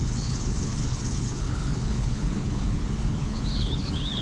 the place I always liked to capture. and finally it's here. good circumstances: very windy day blocks unwanted city's sounds. this is two part recording. the first part: I stand amongst the trees with conventional mics. the second part: contact mics and geophone is placed on metallic fence surrounding the electric substation. low frequencies throbbing everything...